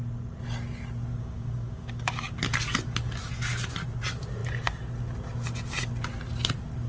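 Oracle cards being handled: a card laid onto a pile of cards and the next one slid off, giving a series of brief scrapes, rubs and light taps of card stock, over a steady low hum.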